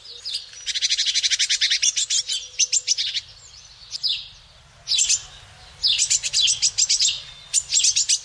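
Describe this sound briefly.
Small songbirds singing: short, fast trilled phrases repeated one after another with brief gaps, some ending in a high upward note.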